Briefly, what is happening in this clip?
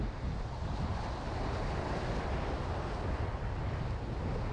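Wind buffeting the microphone in a steady low rumble, with the wash of waves underneath.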